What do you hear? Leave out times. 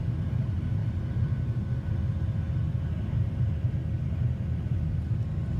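Jet airliner cabin noise at takeoff thrust: the engines and airflow make a loud, steady low rumble through the takeoff roll, liftoff and initial climb. A faint steady hum sits over it.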